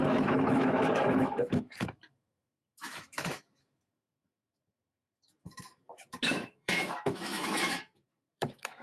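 Handling noise from a phone held against the body: fabric rubbing over the microphone and knocks, in several loud bursts, with the sound cutting out to silence in between.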